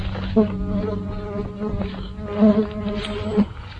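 A flying insect buzzing close to the microphone for about three seconds, a steady drone that wavers a little, with the rustle of a backpack being rummaged through.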